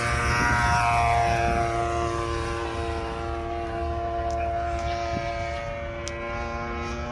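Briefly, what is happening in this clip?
Radio-controlled model airplane's engine running steadily as the plane flies.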